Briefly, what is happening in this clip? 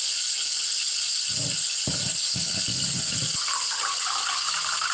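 Diced onions and sliced shiitake mushrooms sizzling steadily in a frying pan.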